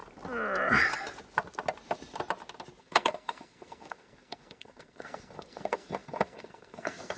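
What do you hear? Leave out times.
Irregular clicks, taps and light knocks of hands working cables into a plastic consumer unit enclosure, with a few louder knocks.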